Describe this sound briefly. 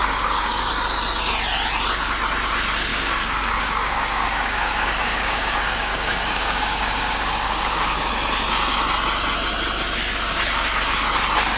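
Bernzomatic FirePoint Creator torch flame hissing steadily as it is passed over wet epoxy to pop surface bubbles.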